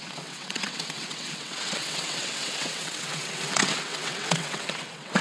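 Dry fallen leaves crackling and crunching under the tyres of an electric trials motorcycle as it rides over the forest floor and past close by, with a few sharp snaps near the end.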